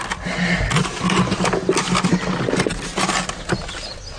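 Dirt and small stones scraped up and dropped by hand into a plastic bucket in a pit, making irregular scrapes, clicks and rattles. A faint steady low hum runs underneath.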